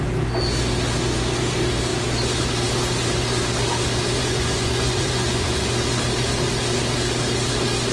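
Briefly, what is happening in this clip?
Mazak Slant Turn 450 CNC lathe spindle running its three-jaw chuck in first gear at about 50 RPM: a steady mechanical hum.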